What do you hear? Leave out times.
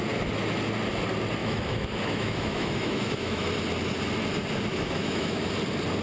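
Combine harvester picking standing corn at close range: a loud, steady machinery noise with a constant low hum under it.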